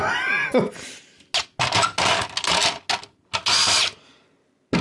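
Plastic parts of a flatbed scanner unit being worked loose by hand: a run of separate clicks and knocks as the scanner carriage and its guide rod come out of the frame, with a louder scrape about four seconds in.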